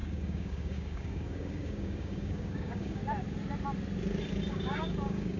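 A steady low drone like a motor running, with brief snatches of nearby voices.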